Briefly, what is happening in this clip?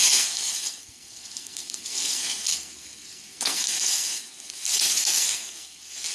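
Dry branches and twigs rustling and crackling as they are dragged and handled over dry leaf litter, in four or five short bursts with quieter gaps between.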